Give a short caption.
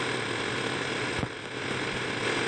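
Heavily distorted audio from a clip re-exported and layered over itself many times: a dense, harsh, steady noise.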